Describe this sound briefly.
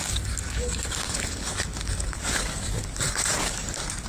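Dry grass, twigs and leaf litter rustling and crackling as a gloved hand and knife push through the undergrowth around a mushroom.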